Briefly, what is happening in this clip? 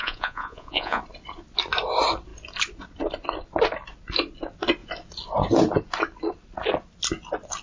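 Close-miked eating of spicy meat gukbap (Korean meat-and-rice soup) with kimchi: steady wet chewing and mouth clicks.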